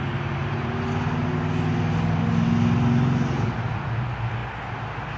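A motor vehicle engine running, a steady low hum that grows louder until about three seconds in, then drops away.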